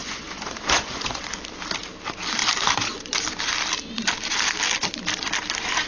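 A Stadium Club baseball card box being opened and its packs handled: crinkling and crackling of wrapper and cardboard, with sharp snaps about a half and two and a half seconds in.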